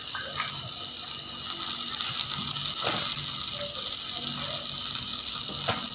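Steady sizzling hiss from the stove: milk at a foaming boil in a steel pot and sabudana tikkis frying on a tawa in a little oil. A couple of light knocks come about three seconds in and near the end.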